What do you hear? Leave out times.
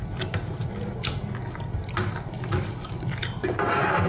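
Metal spoon and fork clicking and scraping against a plastic tray while picking up pieces of beef rendang, with chewing between.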